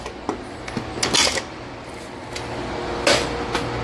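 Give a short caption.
Power driver with a socket on a long extension running a bolt down into a headlight mounting bracket.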